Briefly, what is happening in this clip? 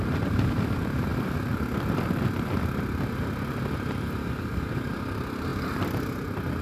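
Motorcycle engine running steadily under way, with road and wind noise.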